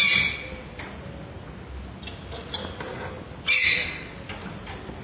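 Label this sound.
goldfinch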